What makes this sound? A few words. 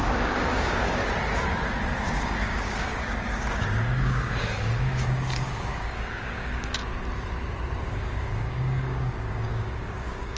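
road traffic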